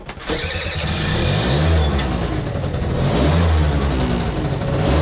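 PGO Hot 50 moped engine revving on the stand in repeated throttle blips, its pitch rising and falling three times.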